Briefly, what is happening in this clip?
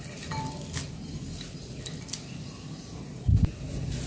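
Sprouted moong beans tipped by hand from one glass bowl into another holding yogurt, with a few faint light clicks.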